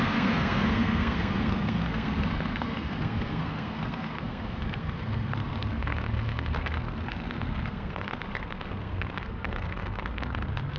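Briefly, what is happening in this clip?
Steady rain falling.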